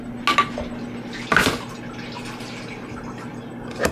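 Microwave oven running with a steady low hum while it heats a bowl of butter and brown sugar, with a few knocks and clatters over it, the loudest about a second in.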